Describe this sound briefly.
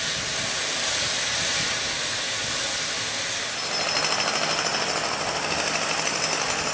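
Road-works machinery making a loud, steady mechanical din.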